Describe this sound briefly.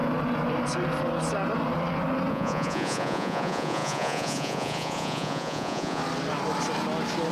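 A pack of pre-1975 classic banger race cars running together, several engines revving up and down at once with scattered sharp knocks.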